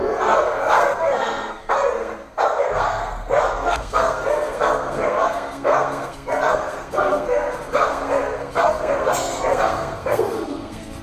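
A female American Pit Bull Terrier barking steadily, about two barks a second. This is guard barking at a man seated in front of her, from a dog in training for personal protection.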